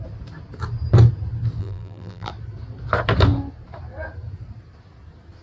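A few sharp wooden knocks and lighter clicks as a carved wooden panel and tools are handled on a workbench: one loud knock about half a second in, then two close together a little past halfway. A faint low hum underneath stops about four and a half seconds in.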